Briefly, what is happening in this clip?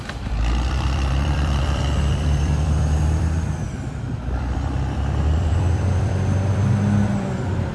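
Caterpillar D6R XL bulldozer's diesel engine working under load.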